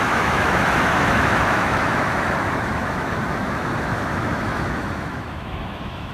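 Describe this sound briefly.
Surf washing up a sandy beach.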